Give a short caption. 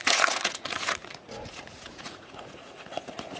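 Foil wrappers of Topps baseball card packs crinkling and tearing open, in several bursts, with cards being handled in between.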